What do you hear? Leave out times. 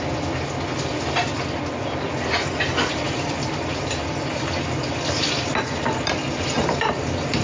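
Banana turon frying in hot oil in a pan with a steady sizzle.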